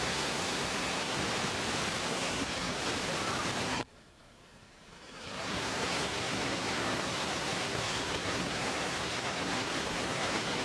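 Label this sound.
wind noise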